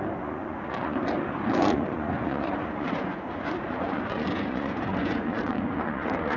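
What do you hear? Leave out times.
Saab JAS 39 Gripen's single jet engine running loud during a display pass.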